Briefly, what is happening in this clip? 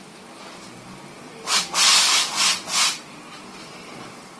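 Handheld steam cleaner venting steam.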